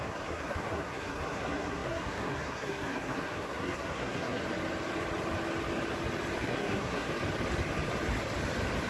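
Work truck driving along a road, towing a heavy trailer of oak logs: a steady mix of engine and road noise with no breaks.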